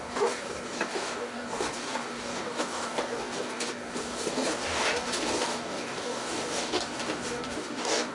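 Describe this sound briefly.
Rustling and handling of a padded fabric cover being wrapped around a bicycle crankset and chain ring, with scattered light knocks of the metal parts.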